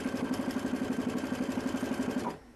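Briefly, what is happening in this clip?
Domestic sewing machine running at a steady speed, doing free-motion zigzag stitching.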